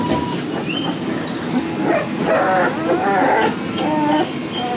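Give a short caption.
Young puppies whimpering and yipping: a string of short whines that glide up and down in pitch, one after another.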